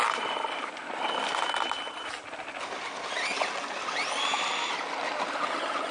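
Electric RC monster truck's motor and drivetrain whining as it drives over gravel, the pitch rising and falling with the throttle, over a light crunch of tyres. A brief loud rush of noise right at the start.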